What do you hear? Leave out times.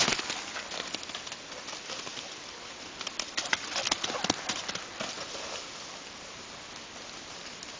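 A vizsla's paws pounding and crunching through dry leaf litter as she runs, in two flurries of quick footfalls.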